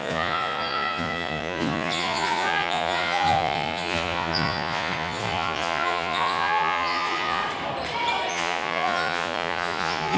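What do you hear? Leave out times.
Indistinct voices of spectators and players filling a large gym during a basketball game, with the ball dribbled and bouncing on the hardwood court.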